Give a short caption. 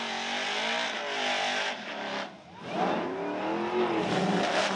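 GMC S-15 pickup's engine held at high revs for a burnout with the rear tires spinning.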